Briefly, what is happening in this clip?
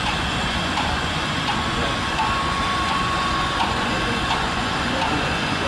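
RFID dry inlay laminating machine running.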